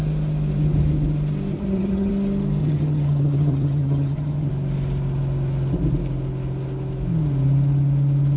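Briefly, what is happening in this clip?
Corvette V8 engine heard from inside the cabin, droning steadily at highway cruise over road rumble.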